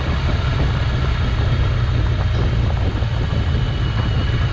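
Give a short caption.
A motorcycle running steadily on the road, a continuous low drone that holds level with no clear revving or gear changes.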